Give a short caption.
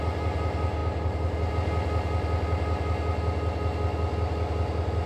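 EMD HGMU30 diesel-electric locomotive's engine running steadily, heard close through the open engine-room doors: a deep, even hum with a steady high whine above it.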